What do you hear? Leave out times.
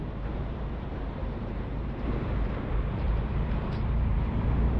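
Steady rush of a fast white-water mountain river.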